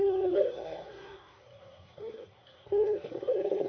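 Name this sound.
dove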